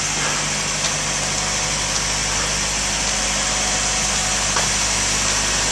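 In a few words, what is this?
engine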